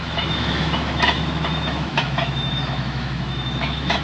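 Motor grader's Cummins diesel engine running steadily at work, with scattered clanks and knocks on top.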